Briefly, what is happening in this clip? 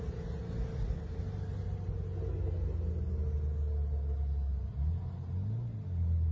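Chevrolet Corvette C7's V8 running steadily at highway speed.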